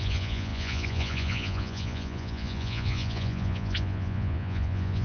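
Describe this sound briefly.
Water trickling and splashing over a singed goat head as it is rinsed clean on a stone slab, with hands rubbing the wet head.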